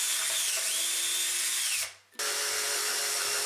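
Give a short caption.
Cordless drill running against a pine board in two long bursts. Its motor whine rises as it spins up and sinks as it slows.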